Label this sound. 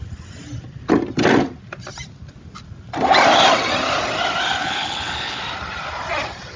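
RC car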